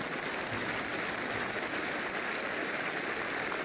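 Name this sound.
audience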